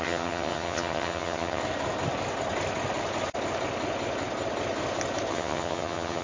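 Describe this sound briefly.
Massey Ferguson 35 diesel tractor engine running steadily.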